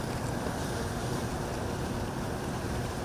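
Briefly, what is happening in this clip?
Motorboat engines running, with waves washing and wind buffeting the microphone.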